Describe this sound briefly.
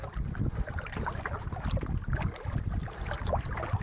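Wind buffeting the microphone in uneven gusts.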